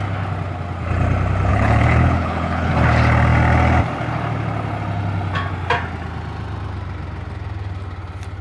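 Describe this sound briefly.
Swaraj 834 tractor's three-cylinder diesel engine running hard under load, straining to pull a disc harrow with its rear wheels dug into soft soil.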